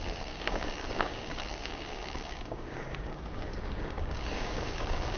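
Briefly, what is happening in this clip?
Bicycle freewheel hub ticking as a fast, high buzz while coasting, in two spells.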